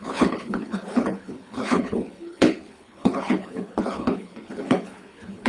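Metal spoon scraping and knocking against a metal karahi while stirring thick semolina-and-jaggery halwa, in quick repeated strokes about two a second. The stirring is kept up nonstop so the thickening halwa does not stick to the bottom of the pan.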